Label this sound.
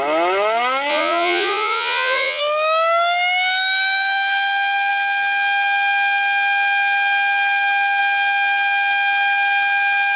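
siren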